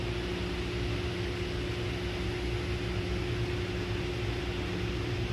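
Steady machinery hum and hiss with one steady mid-pitched tone from the milling post lift's drive as it positions the mill head over the receiving drum.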